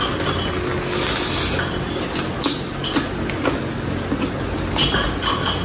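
Close-miked eating: crispy fried chicken being torn apart by hand and chewed, with a few small sharp clicks and crackles. Under it runs the steady hiss of heavy rain.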